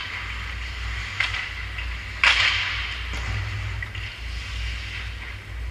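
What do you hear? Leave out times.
Ice hockey being played in an indoor rink: skate blades scraping the ice and scattered sharp clacks of sticks and puck.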